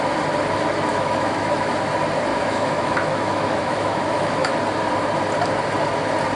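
Steady kitchen hum and hiss as a pot of cassava-leaf gulai in coconut milk simmers on the stove, with a few faint clicks as a plastic ladle stirs it.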